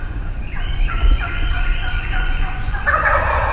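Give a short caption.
Wild turkey gobblers gobbling, several gobbles in quick succession, some overlapping one another.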